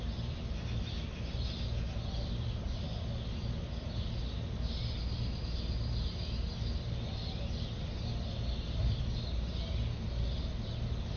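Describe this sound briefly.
Outdoor nature ambience: a steady low rumble under a continual scatter of short, high chirps.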